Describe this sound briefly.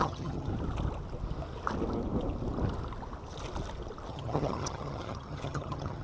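Wind rumbling on the microphone over choppy sea, with waves lapping against the hull of an inflatable boat and a few scattered light clicks.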